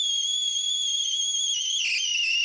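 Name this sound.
radio receiver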